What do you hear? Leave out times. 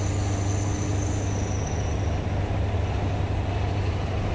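Scania 143 420 V8 truck engine pulling up a hill, heard from inside the cab as a steady deep drone.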